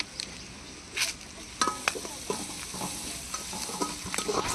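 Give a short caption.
A metal ladle stirring and scraping in an aluminium pot of onion and tomato frying for fish curry, with sizzling and sharp clinks of the ladle against the pot.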